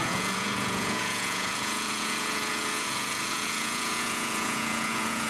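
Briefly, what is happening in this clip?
Big mud truck's engine running under load as the truck drives through a mud pit.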